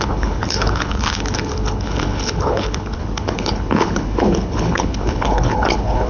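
Close-up chewing of a bite of toasted flatbread wrap: soft crunching, with small wet mouth clicks and crackles coming irregularly.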